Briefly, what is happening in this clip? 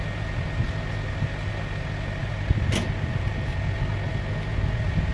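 Hot-air rework gun blowing steadily, a low hum with a faint steady high whine, heating a phone's glued back glass to soften the adhesive.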